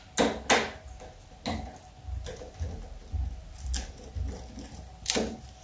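Quaker parrot gnawing a wooden perch with its beak: irregular sharp clicks and cracks of beak on wood, about half a dozen, the loudest twice in the first second and once about five seconds in.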